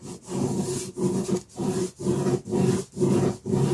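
Ballpoint pen scratching over paper in quick circular sketching strokes, a soft rhythmic rasp of about two strokes a second.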